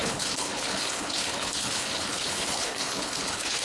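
House fire fully engulfed in flames, burning with a steady hiss and frequent sharp crackles and pops.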